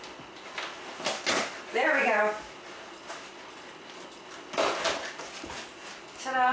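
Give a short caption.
Packing tape being pulled off a cardboard box and the box flaps opened: a run of short scrapes, rips and rustles of cardboard. A woman's voice murmurs briefly a few times in between.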